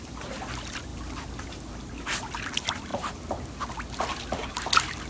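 Pool water lapping and splashing as a dog paddles through it, with a run of small sharp splashes about halfway through and another near the end.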